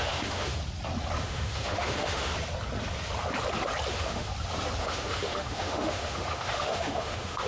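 Several people wading through knee-deep water, their legs sloshing and splashing in an irregular rhythm.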